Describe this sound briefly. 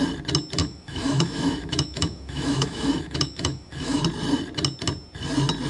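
Stepper motor turning a safe combination lock's dial back and forth, with a faint repeated rasping whir and small clicks as the dial is driven to the contact points over and over. This is the automated dialer taking contact-point readings while graphing one wheel of the wheel pack.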